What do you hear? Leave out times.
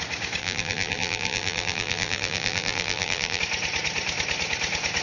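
Fara diesel pump-set engine running steadily with an even rapid beat, driving a centrifugal water pump, with water gushing from the outlet pipe.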